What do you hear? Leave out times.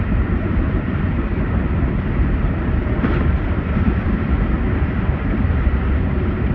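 Amtrak Acela train in motion: a steady rumble and hiss of the running train.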